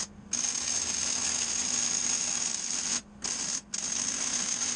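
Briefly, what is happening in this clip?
Electric arc welding on a steel strut frame.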